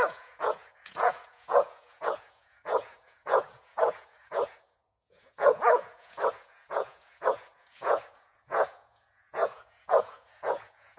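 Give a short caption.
A squirrel dog barks steadily while rearing up against a tree trunk, its tree bark at a treed squirrel.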